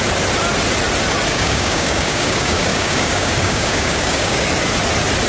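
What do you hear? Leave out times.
Fukuroda Falls, a broad, tiered waterfall, pouring close by: a loud, steady, unbroken rush of falling water.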